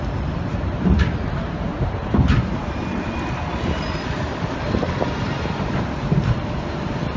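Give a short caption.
City street traffic: a steady wash of bus, taxi and car engines and tyres.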